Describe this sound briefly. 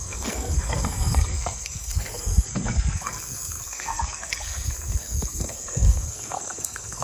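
A canoe being paddled on a river.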